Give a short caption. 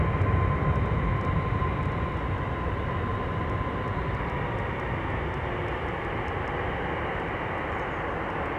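Airbus A340-300 on final approach, its four CFM56 turbofans heard from afar as a steady jet rumble.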